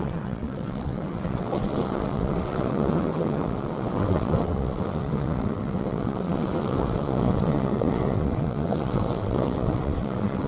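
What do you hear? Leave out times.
Wind blowing over the microphone at the seaside: a steady rushing noise that rises and falls a little in strength.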